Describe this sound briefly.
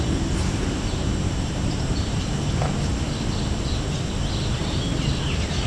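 Outdoor lakeside ambience: a steady low rumble.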